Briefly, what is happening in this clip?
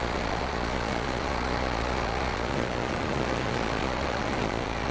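Paramotor engine and propeller running steadily in flight: a loud, even drone with a noisy rush over it.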